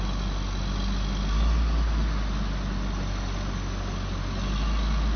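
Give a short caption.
Diesel engine of a motor grader running as the machine grades a gravel road base at slow speed, heard from some distance. The low rumble rises and falls in level several times.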